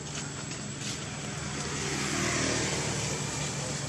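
A motor vehicle passing by, its engine and road noise swelling to a peak about halfway through and then easing off, over a steady low hum.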